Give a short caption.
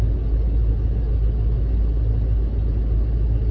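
Car on the move.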